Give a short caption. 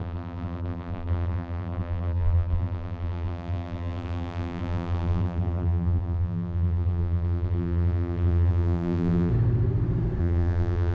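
City street traffic: several cars passing one after another.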